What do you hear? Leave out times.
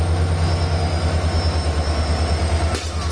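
Diesel-electric locomotive's engine running, a loud steady low rumble with a slow pulse, as the train pulls out.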